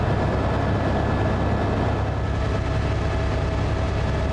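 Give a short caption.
Helicopter in flight, heard from on board: a steady low drone from the engine and rotor with a thin, constant high whine over it.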